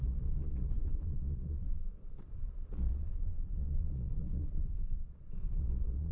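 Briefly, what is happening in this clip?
2022 Jeep Grand Cherokee 4xe's engine and drivetrain working under load in four-wheel low as it creeps up a sandy slope, struggling for traction.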